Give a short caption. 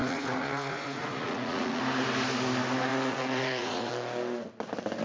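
Peugeot 208 Rally4's turbocharged three-cylinder engine, driven hard.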